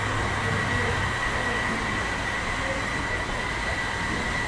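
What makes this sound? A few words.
street ambience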